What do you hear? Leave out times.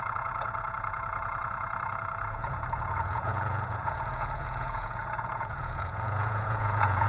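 Off-road vehicle engine idling steadily.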